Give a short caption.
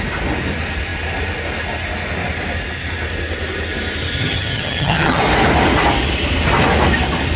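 Freight train with an EMD GP40-2 diesel locomotive running steadily, its engine giving a low rumble.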